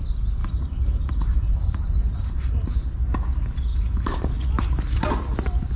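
Tennis balls being struck and bouncing on the court: a string of sharp pops, sparse at first and coming more often in the second half, the loudest about four and a half seconds in, over a low steady rumble.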